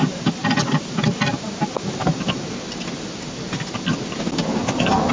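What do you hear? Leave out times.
Hands handling plastic air tubing and push-in pneumatic fittings on a metal frame: faint, irregular clicks and light taps.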